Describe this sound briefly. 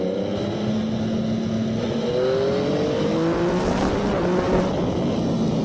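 Motorcycle engine heard from on board over wind noise, its pitch repeatedly rising under acceleration and dropping off through the bends.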